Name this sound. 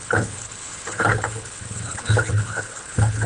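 water lapping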